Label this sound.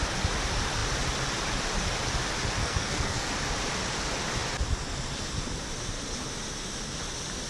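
stream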